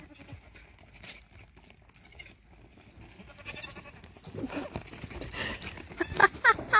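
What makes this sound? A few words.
goat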